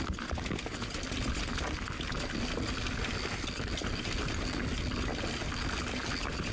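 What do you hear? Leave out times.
Mountain bike riding over a rough dirt trail: the bike rattling over bumps with many short knocks and clicks, over a steady low rumble of tyre and wind noise.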